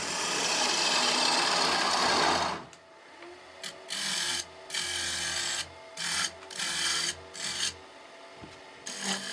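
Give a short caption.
Gouge cutting into the inside of a spinning locust-wood mortar blank on a lathe, with the hiss of shavings coming off.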